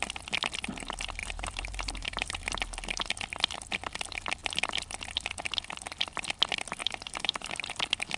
Endemic spider crabs after local experienced fisherman caught them by hand and self made archaic tools.
∞Thank you Û∞
Pontevedra, Galicia / Galiza, España, 4 December 2015